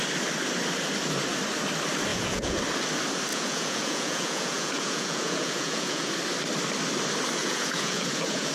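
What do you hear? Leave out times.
Mountain stream flowing over rocks: a steady rush of water.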